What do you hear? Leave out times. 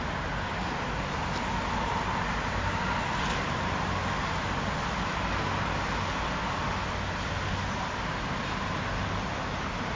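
Steady rumble of distant road traffic.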